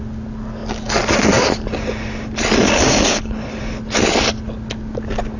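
A person slurping stir-fried instant noodles into the mouth three times, each a short hissing suck of about half a second.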